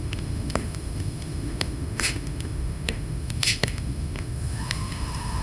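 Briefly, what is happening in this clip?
About ten sharp, irregularly spaced clicks over a faint low rumble.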